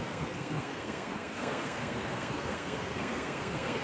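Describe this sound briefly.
Loud, steady roar of a waterfall pouring onto rocks, with gusty rumbles of wind on the microphone.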